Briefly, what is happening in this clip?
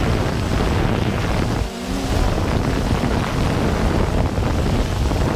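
Walkera Tali H500 hexacopter's electric motors and propellers running steadily in flight, heard from its on-board camera, with wind buffeting the microphone.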